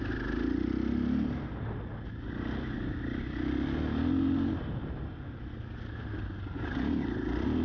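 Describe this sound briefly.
Off-road vehicle engine revving up and down over and over while driving a rough trail, with clattering and scraping from the vehicle.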